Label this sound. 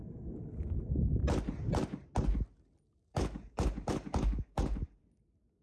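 rifle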